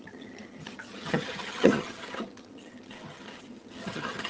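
Bamboo cutting board being shifted by hand on the stainless-steel sink, giving a few light knocks and rubs; the loudest knock comes about two seconds in.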